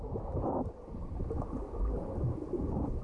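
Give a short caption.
Muffled underwater sound from a GoPro in its waterproof housing as a swimmer moves and breathes out: dull churning water and bubbles, with frequent knocks, and almost nothing in the higher range.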